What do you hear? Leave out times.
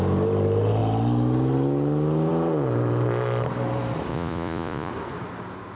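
BMW M3 F80's twin-turbo inline-six with an iPE valved exhaust pulling away.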